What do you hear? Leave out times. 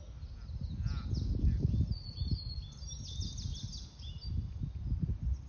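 Small birds singing.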